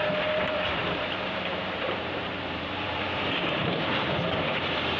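Cat 330 excavator's diesel engine running steadily while its chuck blade scrapes and pushes dirt and rocks, with a few sharp clanks and rattles of stones about three and a half to four and a half seconds in.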